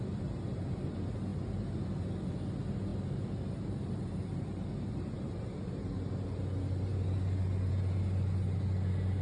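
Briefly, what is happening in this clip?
Steady cabin drone of a Cessna 208 Caravan in flight: its PT6A turboprop engine and propeller make a continuous low hum over broad engine and air noise.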